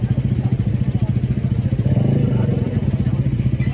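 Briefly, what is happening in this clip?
A steady, low engine drone with a rapid even pulse runs throughout.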